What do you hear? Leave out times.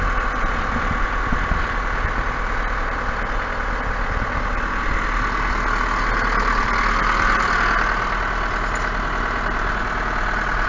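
Vehicle engine idling steadily, with a steady high tone over a low hum.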